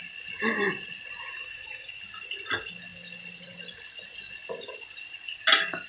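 Chicken livers and gizzards frying in a steel pan in their own juices: faint bubbling and popping, with a few short clatters of a spatula against the pan, the loudest just before the end.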